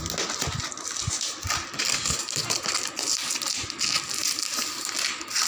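Clear plastic wrapping and packing tape on a cardboard parcel crinkling and tearing as hands pull them off, in irregular crackles and rustles.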